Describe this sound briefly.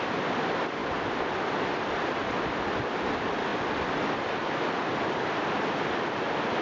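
Azusa River, a fast, clear mountain river, rushing steadily over its stony bed.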